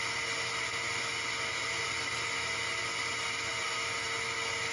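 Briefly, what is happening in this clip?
1-gallon wet/dry shop vac running steadily with a constant whine, sucking through a VPI vacuum wand drawn across a wet spinning record to pull up the cleaning fluid.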